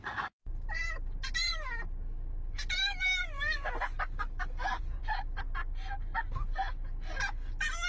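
Small white fluffy dog howling in a string of high, wavering, cat-like cries, the two longest about three and eight seconds in, over the low hum of a car cabin.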